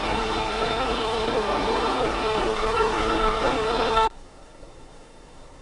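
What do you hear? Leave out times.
MIG welder laying short stitch welds into car body steel, a few brief crackling bursts in the first moments.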